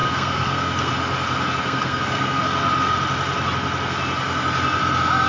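Kubota DC70 combine harvester's diesel engine running steadily, with a steady high-pitched whine over the engine note.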